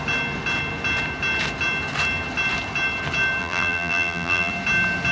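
Railroad crossing warning bell ringing in a steady beat of about two and a half strokes a second, still sounding while the crossing gate arms go up. A low rumble runs underneath.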